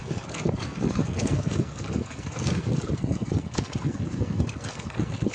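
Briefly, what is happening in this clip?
Wind buffeting the microphone: an uneven low rumble that swells and dips in gusts.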